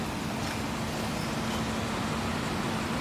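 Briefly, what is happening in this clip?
Heavy diesel trucks (fire engines and a garbage truck) idling: a steady drone with a constant low hum.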